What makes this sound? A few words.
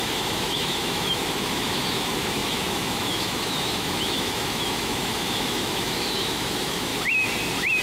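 birds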